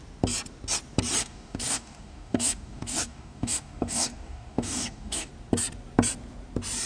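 Handwriting: a quick series of short scratching strokes, about two a second, with light taps between them, as words are written out by hand for an audience to read.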